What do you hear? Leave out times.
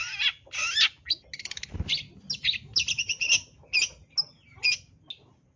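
Long-tailed shrike (cendet) singing a fast, near-continuous run of chattering notes mixed with harsher squawk-like calls, pausing only briefly now and then.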